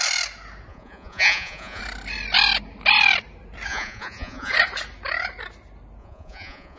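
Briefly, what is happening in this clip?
A pair of Spix's macaws calling back and forth with repeated loud, harsh screeches that rise and fall in pitch. The calls come in short runs.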